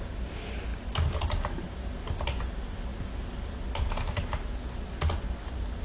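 Computer keyboard being typed, keystrokes coming in short irregular clusters, with one louder key strike about five seconds in.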